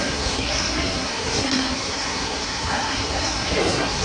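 Indistinct speech in a room, in short scattered phrases over a steady low rumble of room noise.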